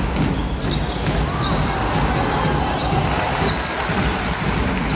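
Live basketball game sound in an arena: steady crowd noise and voices, with a ball being dribbled on the hardwood court.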